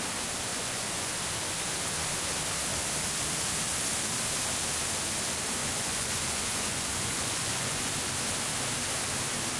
Walking behind a waterfall
Walking behind the Sgwd Yr Eira Waterfall in Wales, UK. Recorded with a Zoom H5 with an MSH-6 stereo mic on a calm winter afternoon.